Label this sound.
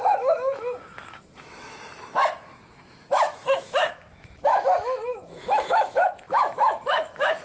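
dog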